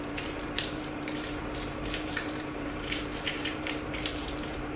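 Scattered light clicks and scrapes of a spoon and a soft packet being worked against a small metal bowl as crème fraîche is put in for a dressing, over a steady low hum.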